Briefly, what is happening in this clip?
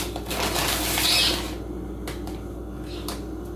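Measuring spoon scooping, scraping and tapping while skim milk powder is measured out.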